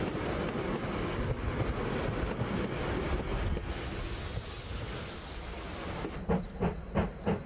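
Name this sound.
steam locomotive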